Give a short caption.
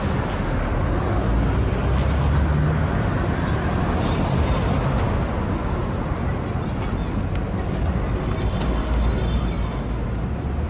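Street traffic noise.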